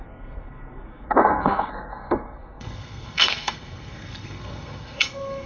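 Homemade wooden rubber-band speargun being fired: a cluster of sharp snaps and knocks about a second in, then single sharp snaps near the middle and near the end.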